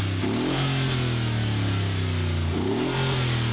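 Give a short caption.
Tuned Mercedes-AMG G63's twin-turbo V8 revved through its side-exit exhausts.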